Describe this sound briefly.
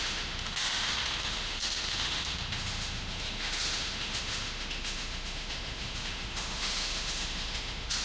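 Computer keyboard typing in bursts of rapid key clicks with short pauses between them, over a low steady hum.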